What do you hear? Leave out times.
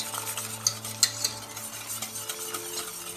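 Thick homemade barbecue sauce simmering and being stirred in a pan, with irregular small clicks and pops over a steady soft hiss.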